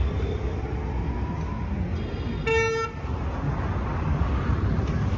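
A single short vehicle horn toot about two and a half seconds in, over a steady low rumble of street traffic.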